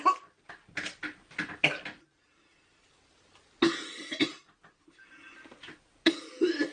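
A man coughing and gagging on a mouthful of whole rhinoceros beetles. He then retches into a plastic bucket in two heaving bouts, about three and a half and six seconds in.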